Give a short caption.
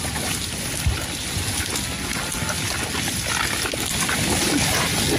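Dairy cows eating turnips at close range, crunching and chewing the roots and tearing the leaves, with rustling of the crop foliage.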